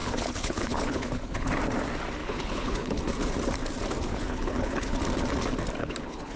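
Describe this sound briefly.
Mountain bike ridden hard along a dirt trail: tyres rumbling over the ground, with the bike rattling and knocking over bumps.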